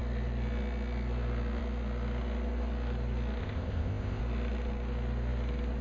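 Electric bench buffer running steadily at about 3,400 RPM, a steady hum, as a wooden frame is held with a light touch against its soft buffing wheel.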